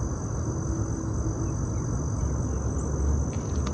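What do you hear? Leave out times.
Steady high-pitched insect chorus with no break, over a low rumble.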